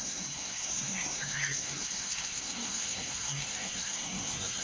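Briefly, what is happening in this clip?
Steady, high-pitched chorus of insects.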